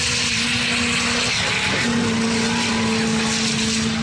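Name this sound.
truck engine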